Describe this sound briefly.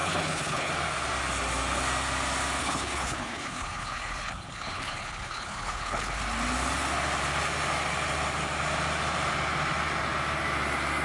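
Wheel loader diesel engines working sand, running steadily and revving up and down as the bucket is pushed into the sand and moved.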